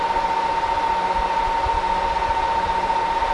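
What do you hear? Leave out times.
A steady machine-like drone with a strong, even hum just under 1 kHz over a noisy hiss.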